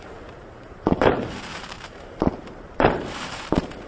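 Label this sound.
firework battery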